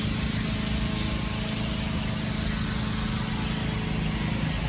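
Steady low hum of motor traffic, a constant engine drone with no change in pitch.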